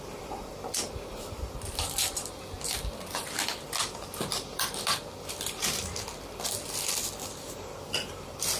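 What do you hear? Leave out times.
Clear plastic packaging and bubble wrap being handled, crinkling.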